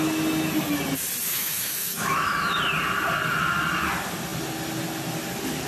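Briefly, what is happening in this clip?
Steady whir of woodworking drilling machinery with dust extraction running, broken by a few brief louder spells of drilling.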